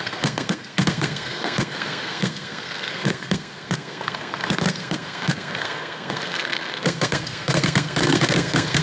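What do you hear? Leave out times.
Fireworks finale close to the launching site.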